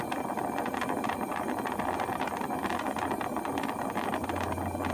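Gas torch flame burning steadily under a wire mesh trivet, a constant hiss with fine crackle, firing enamel on a copper piece. A low hum joins about four and a half seconds in.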